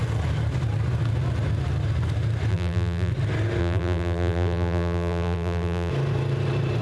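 Several open-wheel dirt-track modifieds' V8 engines running steadily on the oval, a continuous low drone; about halfway in, one engine note stands out and creeps slowly upward in pitch.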